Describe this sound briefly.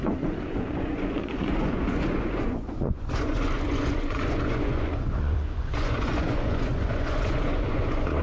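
Steady rush of wind over a helmet or chest camera's microphone, with the roll and rattle of a mountain bike's tyres on dirt during a fast descent. The hiss drops out briefly a few times.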